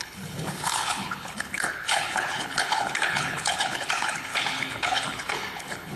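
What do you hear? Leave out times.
Giant panda biting and chewing a bamboo shoot: irregular crisp crunches and clicks.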